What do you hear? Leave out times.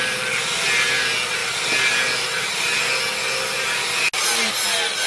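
Electric angle grinder with an abrasive disc running and grinding, a steady rough hiss with a high whine, first sanding the rubber-wrapped handle of a cleaver and later grinding the steel blade.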